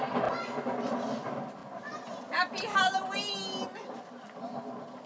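Indistinct chatter of children's voices, with a brief higher-pitched voice about two and a half seconds in.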